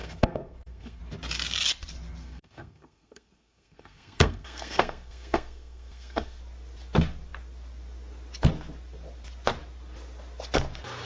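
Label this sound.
thumps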